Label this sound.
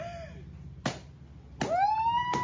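lighter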